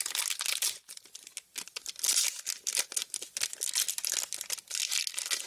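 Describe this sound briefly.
A trading-card pack's foil wrapper being torn open and crinkled in the hands.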